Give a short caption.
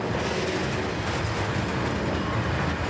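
Freight train of tank wagons rolling past close by: steady loud rumble of steel wheels on rails with clickety-clack over the rail joints.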